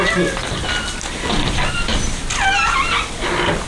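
A high, wavering animal call, loudest about two and a half seconds in, with a shorter one near the start, over faint voices.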